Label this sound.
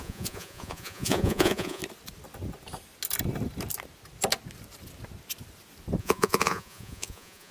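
car jack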